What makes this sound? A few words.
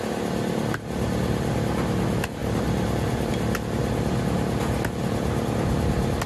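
axe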